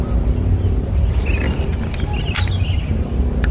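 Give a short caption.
Outdoor ambience: small birds chirping here and there over a steady low wind rumble on the microphone.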